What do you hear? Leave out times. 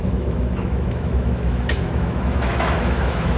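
Steady low hum of a paint booth's ventilation fans running.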